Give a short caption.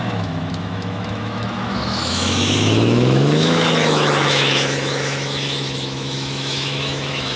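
A series of diesel cars accelerating hard away, one clip after another.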